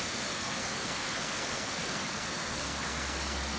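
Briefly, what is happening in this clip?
Automated touchless truck wash spray arches spraying water, a steady loud hiss of spray that does not change.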